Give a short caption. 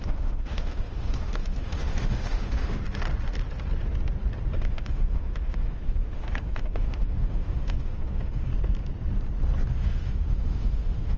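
Wind buffeting the microphone.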